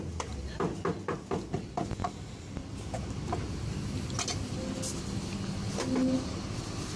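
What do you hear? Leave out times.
A knife chopping cooked pork head meat on a cutting block.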